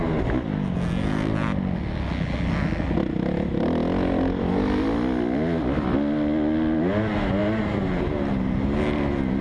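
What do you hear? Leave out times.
Dirt bike engine heard onboard, revving up and down over and over as the rider opens and shuts the throttle and shifts through the jumps and turns of a motocross track, with sharp drops in pitch each time the throttle is chopped.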